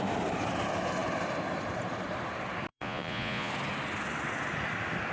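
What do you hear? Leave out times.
Ashok Leyland sleeper coaches passing close on a highway: a steady diesel engine drone and tyre noise.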